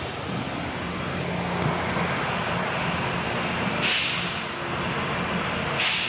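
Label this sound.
workshop ambience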